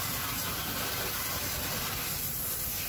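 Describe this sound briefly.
Water spray from a hose hissing steadily as it is aimed into a car's wheel arch and across the tyre, with water dripping and splashing below.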